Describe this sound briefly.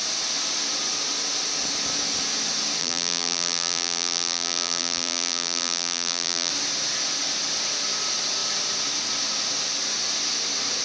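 Large plate-sawing machine running, a loud, steady, high-pitched hiss over a mechanical drone that does not change.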